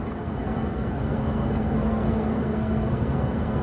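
Steady engine and road noise inside a pickup truck's cab cruising at highway speed, with a faint low hum running under it.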